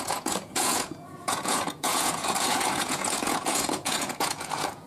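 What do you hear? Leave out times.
Small plastic building bricks clattering as hands rummage through a plastic tub and set pieces down in a cardboard tray.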